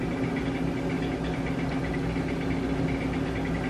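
Steady low hum with a faint hiss, the background noise of a small room, unchanging throughout.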